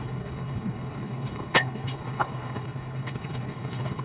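Sharp clicks and taps of food being handled in bowls at a dining table, the loudest about two seconds in, over a steady low hum.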